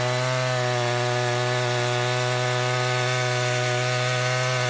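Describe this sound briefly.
Two-stroke chainsaw on a chainsaw mill running at full throttle under load, ripping a log lengthwise into a board.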